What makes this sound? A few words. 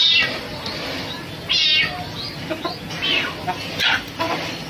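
animal call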